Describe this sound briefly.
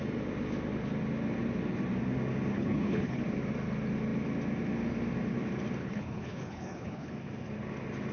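Mercedes-Benz Citaro Facelift city bus engine running.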